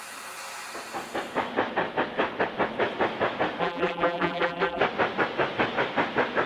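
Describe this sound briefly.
Steam hissing steadily from a standing LMS Black Five 4-6-0 steam locomotive, with a few faint clicks.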